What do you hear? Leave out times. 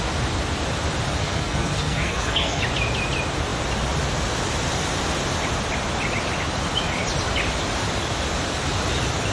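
Outdoor ambience: a steady hiss and low hum.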